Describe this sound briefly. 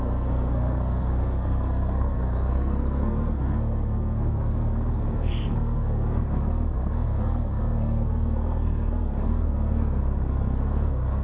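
BMW R1200 GS Adventure's boxer-twin engine running steadily as the motorcycle rides along a dirt trail, a constant low rumble heard from the bike-mounted camera.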